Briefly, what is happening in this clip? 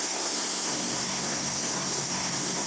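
Steady air hiss from the air compressor and the air-purge system on the spindle of a MultiCam 3000 series CNC router, with a low hum from the servo-driven gantry that comes and goes as it is jogged around the table. The machine itself is barely heard over the air.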